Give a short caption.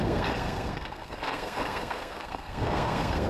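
Skis scraping and hissing over packed snow on a fast downhill run, mixed with wind rushing over the microphone.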